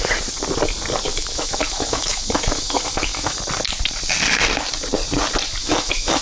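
Close-miked mouth sounds of eating: wet chewing of a steamed dumpling with many small clicks, then two loud crunching bites into a raw red onion, a little past halfway and again near the end.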